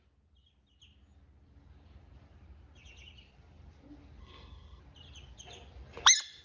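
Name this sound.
bullfrog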